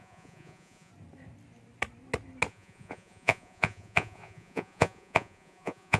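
Fist pounding the flat of a cleaver blade to crush ginger against a plastic cutting board: about fourteen sharp knocks, starting about two seconds in and coming unevenly two to three a second.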